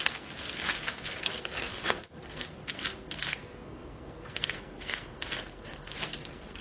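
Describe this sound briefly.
Sheet of crumpled aluminium hairdressing foil crinkling as it is handled and folded against a section of hair: a long continuous stretch of crinkling.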